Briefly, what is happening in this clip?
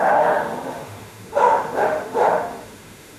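A dog barking.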